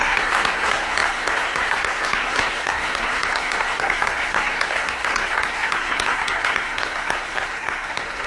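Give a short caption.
Audience applauding.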